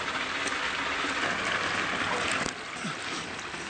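Water splashing and running off a large sturgeon as it is lifted out of the shallows: a steady watery hiss that drops away suddenly just under three seconds in.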